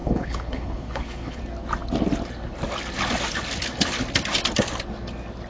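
Swimming-pool water splashing and trickling in irregular bursts, thickest in the middle, over a steady low hum.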